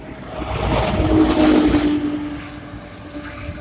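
A box truck passing close by and driving on ahead, its engine hum and tyre noise swelling about a second in, then fading over the next two seconds.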